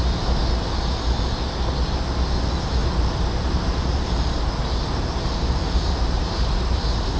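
Steady wind buffeting the microphone, a continuous low rumble under an even outdoor hiss.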